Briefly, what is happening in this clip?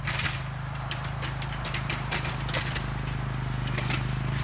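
Honda Foreman 450 ATV's single-cylinder engine running steadily under load while it pushes a snow plow blade, with scraping and crackling of snow against the blade and tires. The engine grows louder in two stretches, and each breaks off suddenly.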